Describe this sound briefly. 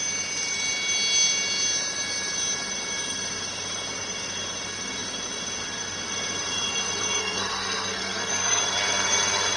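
Alouette III helicopter's turboshaft engine running with a steady high-pitched turbine whine over a low rotor hum during takeoff.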